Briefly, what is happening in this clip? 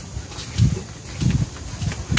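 Footsteps on a concrete walkway.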